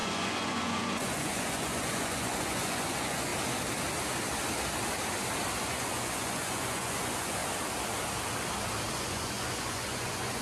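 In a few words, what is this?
water vortex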